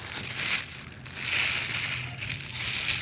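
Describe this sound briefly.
Clear plastic bag crinkling and rustling as hands open it and fold it down from around a potted plant.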